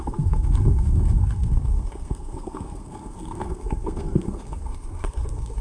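Small rocks rolling and clicking against each other on the sea floor as the current and surge move them, heard underwater: a scatter of sharp clicks over a low surging rumble that eases around the middle and builds again.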